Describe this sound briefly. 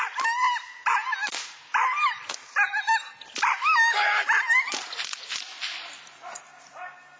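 A five-and-a-half-month-old puppy barking and yelping in a rapid run of short, high calls during defence (bite-work) training.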